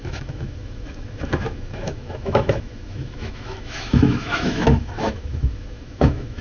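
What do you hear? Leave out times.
Corrugated cardboard pieces being folded and handled by hand: irregular rustling and rubbing with scattered short crackles and taps.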